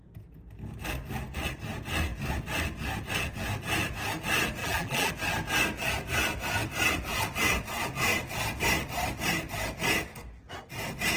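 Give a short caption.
Tenon saw cutting through timber with steady back-and-forth strokes, as the waste is sawn out of a halving joint.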